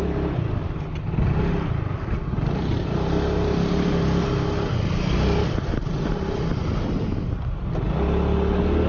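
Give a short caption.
A small motorbike engine runs as the bike rides along a road at speed, under a loud rush of wind on the handlebar-mounted microphone. The engine's steady note swells and fades a few times.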